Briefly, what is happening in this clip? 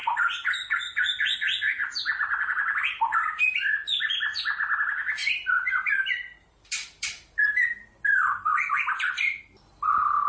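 White-rumped shama singing a long, fast run of varied whistled and chattering phrases with a few short breaks, recorded as a lure call for trapping the bird.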